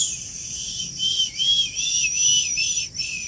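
Someone whistling a high, wavering tune of several notes run together, with a few short breaks.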